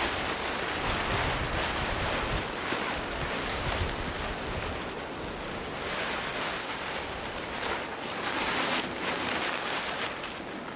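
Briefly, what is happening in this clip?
Fabric of a OneTigris Smokey Hut teepee tent swishing and rustling as it is shaken out and dragged over dry leaf litter, in surges that rise and fall.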